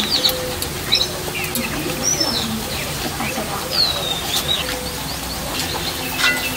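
Small birds chirping faintly now and then over a quiet background, with one soft click near the end.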